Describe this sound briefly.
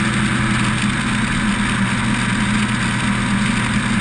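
2002 BMW K1200RS inline-four engine running through its modified stock muffler while the bike is ridden, with wind noise.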